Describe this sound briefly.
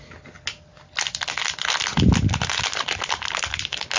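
Small shiny foil blind bag crinkling as it is drawn out of its little cardboard box and handled in the fingers.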